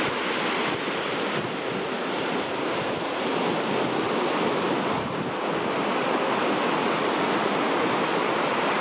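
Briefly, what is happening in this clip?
Atlantic surf breaking and washing up a sandy beach: a steady rush of waves.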